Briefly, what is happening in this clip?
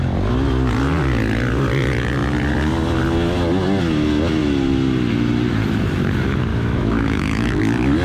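KTM motocross bike's engine heard from on board while riding a dirt track, its pitch rising and falling over and over with the throttle and gear changes.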